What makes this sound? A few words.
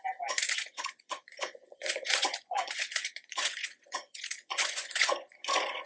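spinning top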